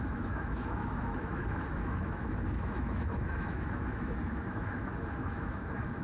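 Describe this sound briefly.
Guideway transit car running steadily through a tunnel, heard from inside the car: an even low rumble of the running gear with no change in pace.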